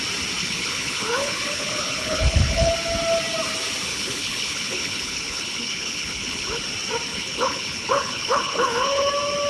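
A canine howling: one long, held howl, then a run of short rising yips, then another long howl near the end, over a steady high hiss. A low thump comes about two and a half seconds in.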